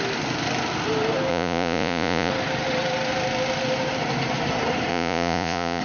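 Several go-karts' small engines running together on a track: a steady engine drone, its pitch stepping up slightly about one and a half seconds in.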